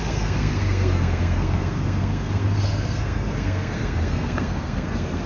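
Street traffic with a heavy vehicle's engine running close by: a steady low drone that swells in the middle. There is a short hiss about two and a half seconds in.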